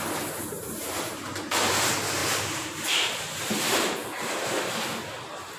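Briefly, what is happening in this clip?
Rustling and scraping from handling sand by hand: a plastic bag rustled, material scooped from a plastic bucket and shaken through a hand sieve.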